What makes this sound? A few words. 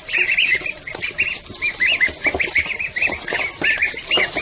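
duckling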